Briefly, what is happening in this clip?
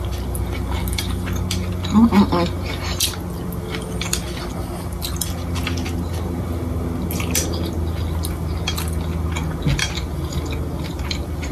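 A person chewing and eating food, with scattered light clicks of chopsticks against a plate, over a low steady hum.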